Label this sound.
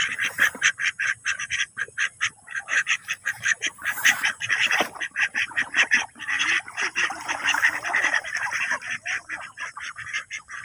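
duck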